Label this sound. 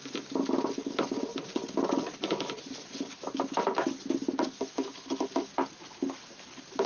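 scratching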